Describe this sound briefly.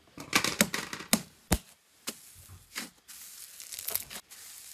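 Hand-worked slime crackling and popping.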